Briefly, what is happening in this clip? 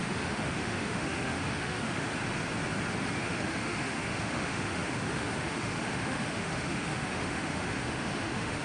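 Wide, low river waterfall with white water spilling over a broad rock ledge, rushing steadily and evenly.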